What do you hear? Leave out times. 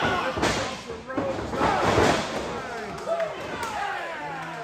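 Shouting voices from a live crowd, with heavy thuds of wrestlers hitting the ring canvas.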